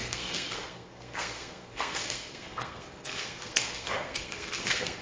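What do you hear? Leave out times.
Boxer dog playing with a plush toy and scrambling up onto a leather couch: an irregular run of short, sharp scuffling and clicking noises.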